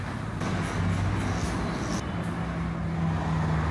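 A steady low motor hum whose pitch steps up about halfway through.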